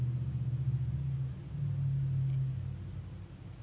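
A low, steady droning rumble, louder for about the first three seconds and then fading.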